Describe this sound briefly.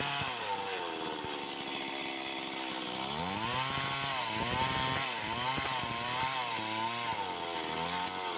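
Stihl two-stroke chainsaw ripping a log lengthwise into boards, running loud under load.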